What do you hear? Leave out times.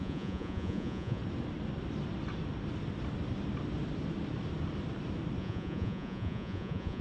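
Steady outdoor city ambience: a low rumble of distant traffic mixed with wind on the microphone.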